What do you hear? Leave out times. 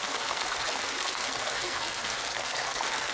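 Stream water flowing over and between rocks: a steady, even rush with no pauses.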